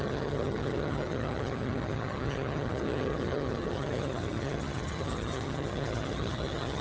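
A small-scale model diesel locomotive running along the track with a train of empty cane bins, under steady background noise.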